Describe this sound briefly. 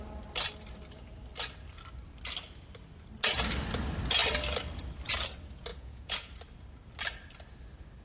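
A metal thurible swung on its chains to incense the Gospel book.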